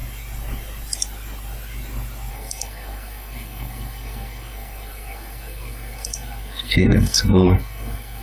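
Computer mouse clicking three times, light and sharp, then a short wordless voice sound a little past halfway that is louder than the clicks.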